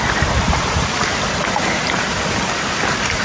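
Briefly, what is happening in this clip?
A mountain stream running steadily, an even wash of water.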